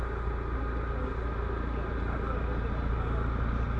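Several railway motorcars' small engines idling together, a steady low rumble, with faint voices in the background.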